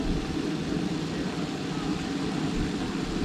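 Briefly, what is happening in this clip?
Ground beef sizzling in a skillet over a camp stove burner.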